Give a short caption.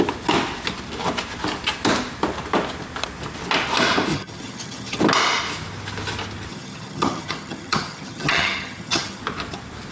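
Hard plastic brackets and trim being handled and pressed into place by hand: irregular clicks and knocks of plastic against plastic and metal, with a few louder knocks.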